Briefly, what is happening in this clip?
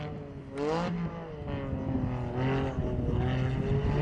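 Acura NSX race car accelerating hard uphill, its engine note climbing through each gear and dropping at every upshift. It grows fainter as the car gets farther away and comes back louder again. After an abrupt cut, a race pickup truck's engine revs up through the gears the same way as the truck approaches.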